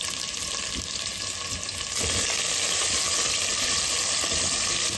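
Sliced onions sizzling in hot oil in a pressure cooker, growing louder about two seconds in, while a wooden spoon stirs them.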